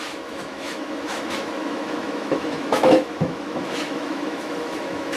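Steady electrical hum of solar inverters and a transformer running under load, with a few light knocks, the loudest about two and a half seconds in.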